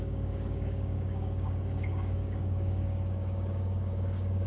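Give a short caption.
LG FV309N front-loading washing machine running mid-cycle: a steady low electrical hum that grows slightly louder.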